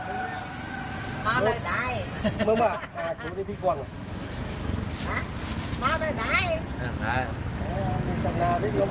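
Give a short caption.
Busy market ambience: people talking and calling in the background over a steady low rumble of traffic.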